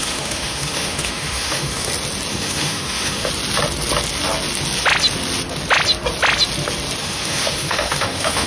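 Pad thai noodles and bean sprouts sizzling in a nonstick pan as they are stir-fried with a wooden spatula. Several sharp knocks and scrapes of the spatula against the pan come around the middle.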